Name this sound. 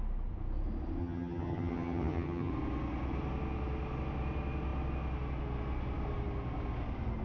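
garbage truck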